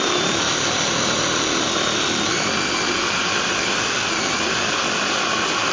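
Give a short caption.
Electric drill boring into a wooden board with a Forstner bit: a steady motor whine over the bit cutting wood, its pitch stepping up and down a few times.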